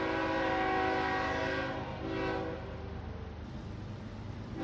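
Train horn blowing: a long steady blast of about two seconds, a short blast just after, and another starting near the end, over a low rumble.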